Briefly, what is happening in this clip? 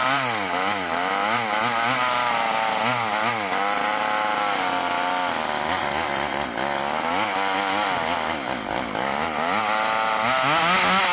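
Craftsman Solid State two-stroke chainsaw with a 14-inch bar cutting through a couch.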